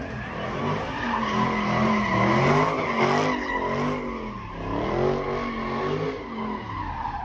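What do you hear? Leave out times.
A car doing donuts.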